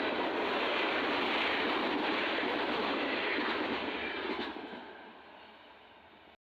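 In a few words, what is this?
freight train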